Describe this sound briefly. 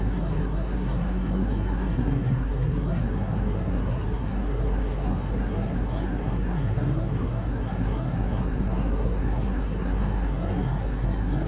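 Steady low hum and rumble of a train standing in the station, with the noise of the station around it.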